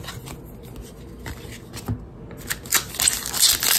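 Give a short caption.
Trading cards being handled and flipped with soft scattered clicks.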